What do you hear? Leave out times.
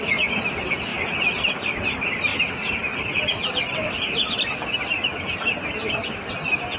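A flock of young broiler chicks peeping without pause, a dense chorus of many short, high chirps overlapping each other.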